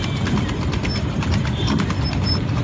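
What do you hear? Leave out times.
Small boat under way on a lake: a steady low rumble of water and wind, broken by irregular knocks and clicks from the boat, with a few short high chirps.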